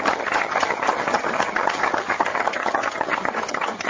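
Audience applauding, a roomful of people clapping their hands.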